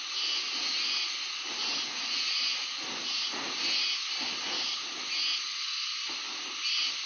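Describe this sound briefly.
A steady high-pitched hiss.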